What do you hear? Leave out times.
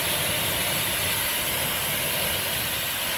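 Pressure washer spraying a steady jet of water at a wheel, rinsing off a spray-on sealant.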